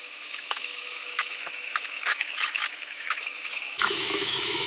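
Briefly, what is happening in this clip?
Toothbrush scrubbing teeth: a steady bristly hiss with a scatter of sharp clicks.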